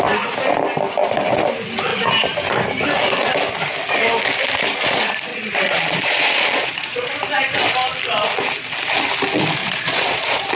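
Plastic packaging wrap crinkling and crackling irregularly as it is pulled and peeled off a plastic container by hand.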